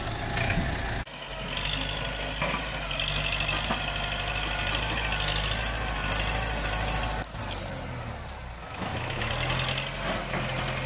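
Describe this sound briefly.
A farm tractor's diesel engine runs steadily under load while it pulls a disc implement through dry ground. A wavering high-pitched whine rides over the engine for much of the time.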